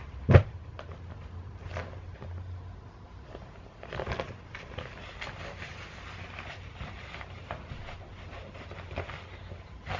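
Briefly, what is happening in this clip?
Rustling and handling of a costume robe, wig and mask being pulled on.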